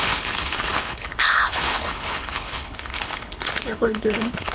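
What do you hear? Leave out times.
Paper crinkling and rustling as a gift parcel is unwrapped by hand.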